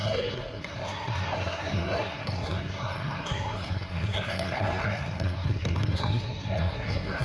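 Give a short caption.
Basketball dribbled and bouncing on a hardwood gym floor, with the indistinct voices of players and spectators echoing in a large gym.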